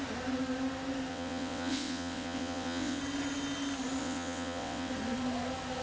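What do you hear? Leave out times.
Concrete deck finisher running as it travels along its rail: a steady mechanical drone from its electric drive motors and gearing, with a slight waver in pitch and faint high whines.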